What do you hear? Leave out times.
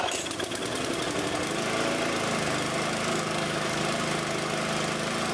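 Mountfield rotary lawn mower's four-stroke petrol engine pull-started.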